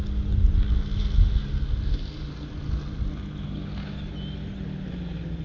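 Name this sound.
motorboat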